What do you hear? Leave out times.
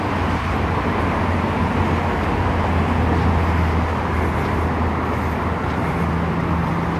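Steady rush of distant road traffic.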